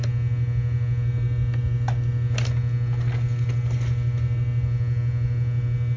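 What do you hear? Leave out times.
Steady low electrical hum.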